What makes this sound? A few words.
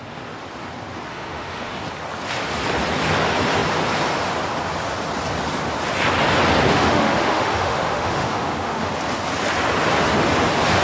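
waves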